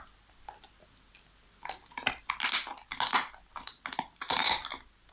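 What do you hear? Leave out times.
Alaskan Malamute chewing a big turkey bone: irregular sharp crunches and cracks of bone between his teeth, coming in bursts with quieter gnawing between.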